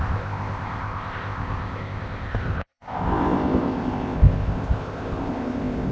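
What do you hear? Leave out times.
Steady wash of road traffic noise from cars crossing the bridge, with low rumbles of wind on the microphone.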